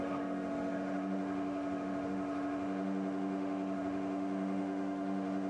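Motorboat engine running at a steady speed while underway, a constant hum over a hiss of wind and water.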